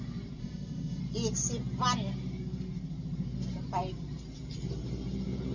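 A steady low mechanical hum, like a motor running, continues under a few brief spoken words.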